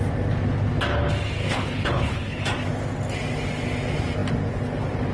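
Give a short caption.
Automatic bag folding, labelling and sewing-closer line running with a steady mechanical hum.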